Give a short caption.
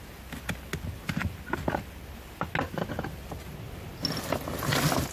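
Dry driftwood sticks and slate stones being handled: irregular light knocks and clicks of wood on rock.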